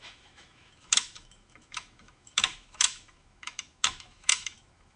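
Muzzleloader trigger being pulled and let go over and over, a string of sharp clicks about two a second. This is a check that the newly inletted trigger moves freely without rubbing on the brass trigger guard.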